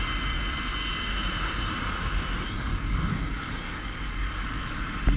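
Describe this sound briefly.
Zipline trolley pulleys running along the steel cable during a ride.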